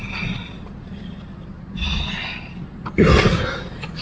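Heavy breathing of a person doing burpees, with sharp exhales, the loudest about three seconds in.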